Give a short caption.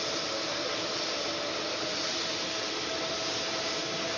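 Milling machine running, its spiral end mill cutting a flat on a round metal fitting to form a hexagon: a loud, steady machining noise with a constant tone running through it.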